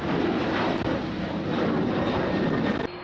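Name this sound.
jet engine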